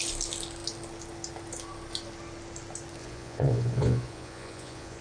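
Egg and onion pakoras sizzling and crackling in hot oil in a frying pan, with a burst of hissing at the start as one is laid into the oil. A faint steady hum runs underneath, and two short low thumps come about three and a half seconds in.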